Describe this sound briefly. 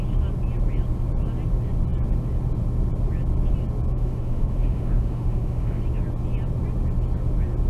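A steady low hum with background noise at an even level, with faint, indistinct voices.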